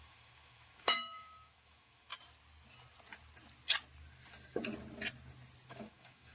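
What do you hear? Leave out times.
Steel spatula stirring and scraping spices into frying onions in a stainless steel kadhai, with a few sharp metallic clinks against the pan.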